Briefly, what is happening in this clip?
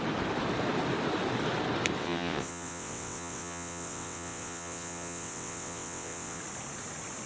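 Shallow mountain stream running over rocks: a steady rush of water.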